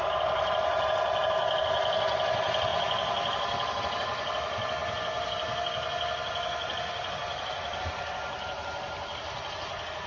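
HO scale model passenger train running past: a steady whir from its wheels on the rails, loudest a second or two in and slowly fading as the coaches move away.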